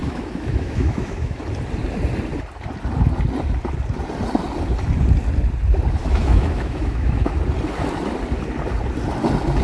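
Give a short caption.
Wind gusting on the microphone, with water lapping at a rocky shore.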